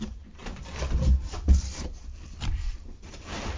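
Crumpled brown packing paper rustling and crinkling as it is pulled out of a cardboard shipping box, with a few dull knocks and bumps against the box.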